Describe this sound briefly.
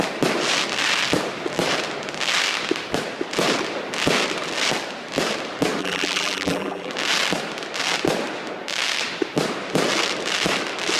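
Aerial fireworks going off in rapid succession.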